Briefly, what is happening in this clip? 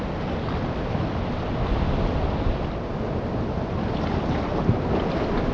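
Steady wind buffeting the microphone, with the sea washing against the rocks beneath it.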